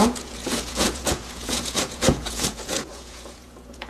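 Chef's knife cutting through a bunch of dallae (Korean wild chives) on a plastic cutting board: a quick, uneven run of knife strokes that stops about three seconds in.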